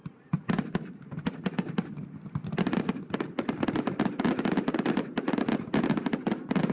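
Fireworks going off: a string of sharp cracks and bangs, spaced out at first and turning into a dense, rapid barrage about three seconds in.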